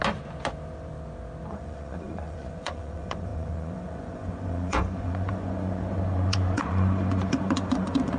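A plastic bottle glued by its neck to a dent in a car's wheel-arch panel, gripped and pulled as a dent puller: a series of sharp snaps and clicks, three of them loud, with a run of small plastic ticks near the end as the bottle comes away from the glue tab. A steady low hum runs underneath and grows louder after the middle.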